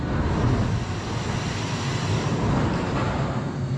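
Steady rumble and noise of a Bolliger & Mabillard floorless roller coaster train at its station, picked up by an on-ride camera.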